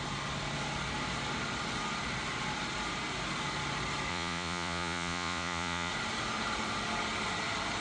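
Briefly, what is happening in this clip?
A steady mechanical hum with a fixed low drone under a broad hiss.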